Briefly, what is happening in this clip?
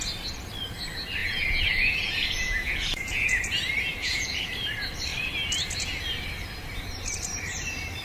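Many small birds chirping and twittering together in a continuous chorus of short, quick high calls, over a low steady rumble.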